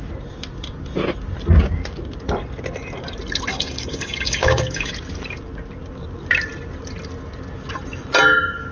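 Engine oil draining from the scooter's crankcase into a metal drain pan, faint: a few small knocks and ticks, a soft pouring and splashing patter around the middle. Near the end comes a sharp clink that rings briefly, the loudest sound.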